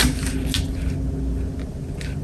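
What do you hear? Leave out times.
Small clicks and a brief rustle of stickers and paper being handled and pressed down on a planner page.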